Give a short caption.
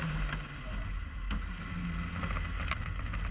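Open-wheel single-seater racing car's engine, heard from the cockpit, revving hard with its pitch climbing and dropping at each gear change.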